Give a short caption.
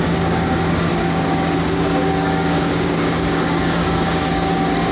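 Steady hum with a hiss over it from the Romi C420 CNC lathe running under power, with no cutting or impacts.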